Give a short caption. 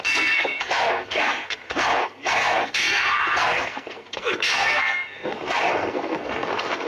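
Swords clashing in a film fight.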